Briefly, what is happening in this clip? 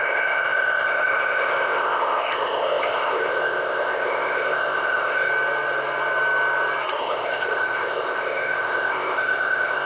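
Small electric underwater thruster running with a steady high whine and a low hum, heard underwater.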